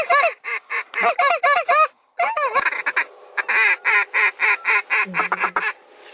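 Mallard duck calls blown in fast runs of quacks, about five a second, with a short break near the middle and a denser, overlapping chatter after it as several calls work a circling flock.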